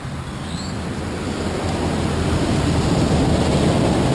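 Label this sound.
blue jay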